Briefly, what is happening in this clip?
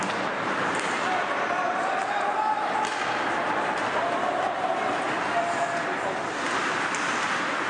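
Ice hockey being played in an arena: indistinct voices calling and shouting throughout, over a steady rink din, with scattered sharp knocks and thuds from sticks, puck and boards.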